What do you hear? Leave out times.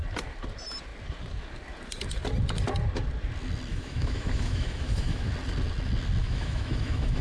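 Mountain bike being ridden over a rough, sandy and gravelly trail: a steady, loud rumble of tyres and wind noise.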